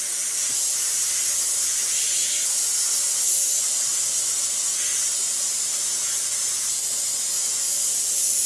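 Airbrush spraying paint: a steady hiss of air through the nozzle that starts suddenly and holds even.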